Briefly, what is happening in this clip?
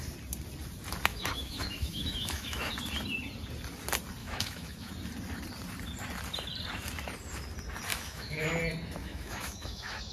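Footsteps through grass, with a few faint sheep bleats now and then.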